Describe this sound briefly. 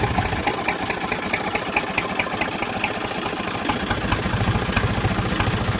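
Engine of a Vietnamese xe cày farm truck running steadily with a fast ticking beat.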